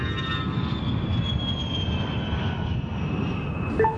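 Passenger jet airliner's engines running on the runway: a steady rushing noise with a high whine that slowly falls in pitch.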